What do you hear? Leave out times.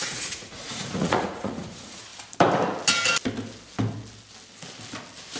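Cardboard box and plastic packaging being handled as a small portable fridge is unpacked.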